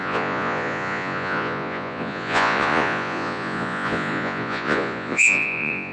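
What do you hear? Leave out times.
Ice hockey play: skates scraping the ice, with sharp knocks of sticks and puck.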